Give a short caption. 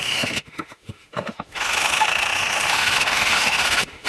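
Sandpaper and a sanding block rubbing over the edges of a maple wooden paddle in the final hand sanding: repeated scratchy back-and-forth strokes, broken by short pauses.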